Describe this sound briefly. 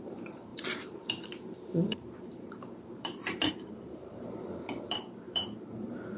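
Wooden chopsticks tapping and scraping against an instant soup cup while stirring.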